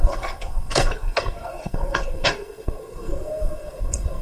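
Plastic laptop case being handled and turned over on a workbench: a series of sharp clicks and light knocks as the chassis shifts and is set down.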